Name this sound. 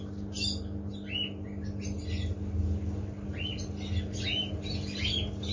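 birds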